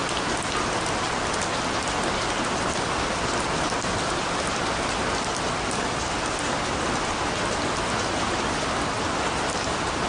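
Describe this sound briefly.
Steady rain: an even hiss with scattered sharp ticks of individual drops.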